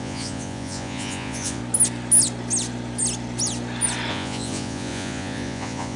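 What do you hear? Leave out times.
Newborn (pinky) baby gerbil squeaking while held in tweezers.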